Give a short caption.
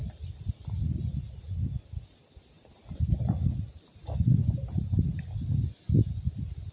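Gusty wind buffeting the microphone in uneven rushes, over a steady high chirring of insects.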